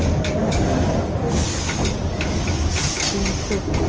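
Narrow-gauge children's railway passenger car running, heard from inside: a steady low rumble with irregular wheel clicks and rattles.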